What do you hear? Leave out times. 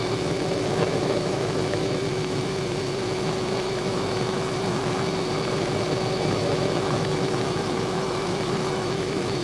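Steady engine-like roar with a wavering hum running through it, on a worn old film soundtrack. It stands in for the missile's rocket boosters in flight.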